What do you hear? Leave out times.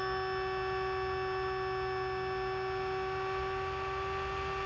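Icon A5's propeller and motor running at a steady cruise, a loud, even pitched drone with overtones that barely changes in pitch, with wind rushing over the camera underneath.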